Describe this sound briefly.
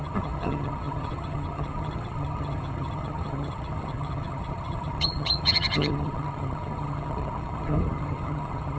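Steady hiss and low hum from a trail camera's microphone.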